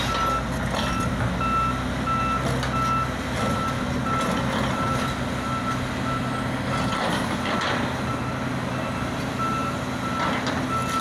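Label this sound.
reversing alarm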